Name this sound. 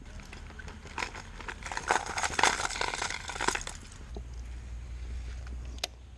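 handling noise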